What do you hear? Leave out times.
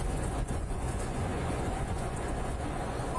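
Steady road and engine noise of a moving police patrol car, heard from inside the cabin.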